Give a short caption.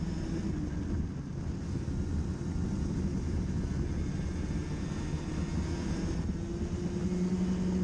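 Racing kart engine heard from the kart itself, revs rising and falling through the corners.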